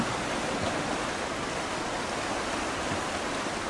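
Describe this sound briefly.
Tsunami floodwater rushing and churning through a flooded valley.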